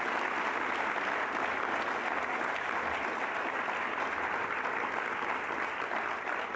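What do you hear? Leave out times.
Audience applauding.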